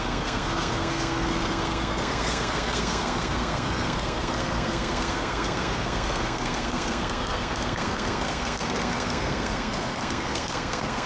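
Steady street ambience of traffic running on a snowy city street, with a faint low hum and scattered light clicks near the end.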